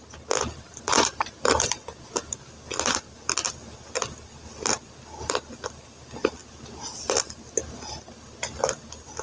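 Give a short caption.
Close-up crunching of dried multani mitti (Fuller's earth) clay sticks coated in wet clay paste being bitten and chewed.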